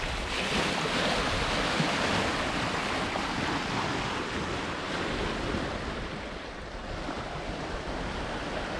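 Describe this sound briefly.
Water rushing and splashing along the hull of a Westsail 32 sailboat under sail, its bow wave surging, with wind buffeting the microphone.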